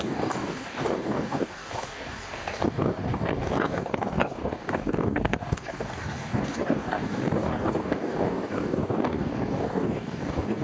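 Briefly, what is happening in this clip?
Wind buffeting the microphone over the running of a diesel Mitsubishi Pajero driving along a rough dirt track, recorded from outside the vehicle on its side-step.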